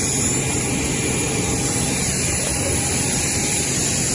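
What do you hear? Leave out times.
Jet airliner noise on an airport apron: a loud, steady rumble with a thin high whine running over it, unchanging throughout.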